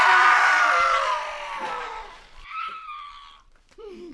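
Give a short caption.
A man screaming: one long, loud scream that slowly falls in pitch.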